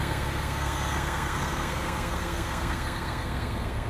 vancouver, beatty street, fire brigade
three fire waggons block the street, motors running
soundmap international
social ambiences/ listen to the people - in & outdoor nearfield recordings